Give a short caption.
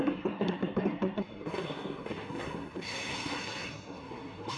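Ferromex freight train rolling slowly past close by, with a steady diesel locomotive rumble.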